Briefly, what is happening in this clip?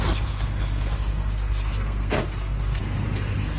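Taro plants' stalks and leaves rustling as they are pulled and handled.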